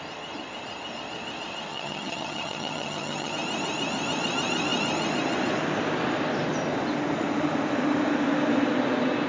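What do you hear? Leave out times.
A Class 350 Desiro electric multiple unit pulls into the platform.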